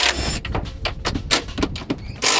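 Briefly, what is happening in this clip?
Hand ratchet wrench clicking in short runs as it works a strut nut on a junked car.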